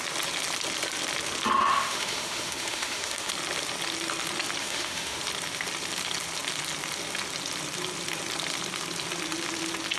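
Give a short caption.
Egg frying with cubes of idli in a pan, a steady sizzle.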